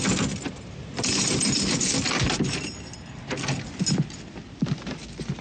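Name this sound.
keys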